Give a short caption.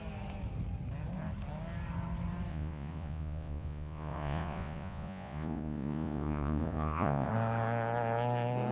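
Group N Vauxhall Astra GSi rally car's four-cylinder engine at full throttle, its pitch climbing and dropping back again and again as it runs through the gears.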